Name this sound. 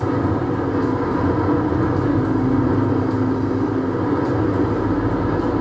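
car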